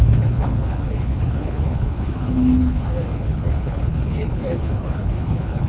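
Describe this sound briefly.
Steady low rumble of a coach bus's engine and road noise, heard from inside the cabin as it drives through city traffic, with faint voices in the background.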